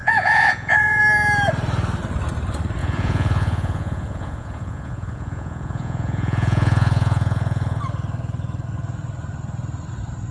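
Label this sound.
rooster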